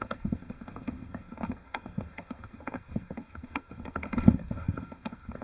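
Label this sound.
bicycle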